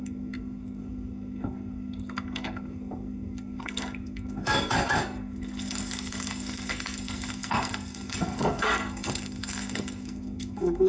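Silicone spatula stirring a drink in a glass blender jug, with three quick sharp knocks of the utensil against the glass about four seconds in and a few more knocks later, the loudest near the end. A steady low hum runs underneath.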